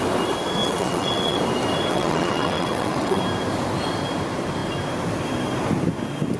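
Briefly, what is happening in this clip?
Steady street noise on a rain-wet road.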